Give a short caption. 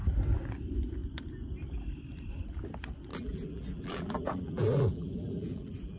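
Microfibre towel rubbing and scrubbing over a car's painted body panels during a waterless wash.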